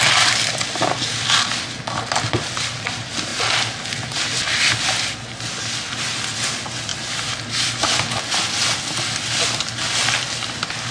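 Raw ground chuck mixed with vegetables and breadcrumbs being kneaded and squished by a gloved hand in a plastic container: irregular wet squishing with scattered light clicks.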